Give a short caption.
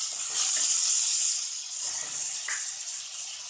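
Vinegar sizzling as it is poured into the hot oil of a pan of frying chicken and onions.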